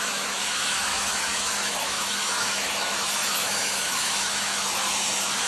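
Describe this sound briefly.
Shark FlexStyle hot air styler blowing through its paddle brush attachment as it dries wet hair: a steady whoosh of air over a low motor hum, even throughout.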